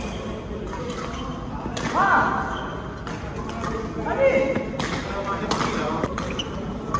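Badminton rally: several sharp racket hits on the shuttlecock, with court shoes squeaking on the court mat, loudest about two and four seconds in, over background voices.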